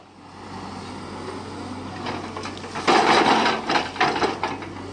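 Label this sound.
excavator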